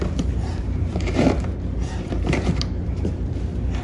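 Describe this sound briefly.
Handling noises around a cat on a veterinary exam table.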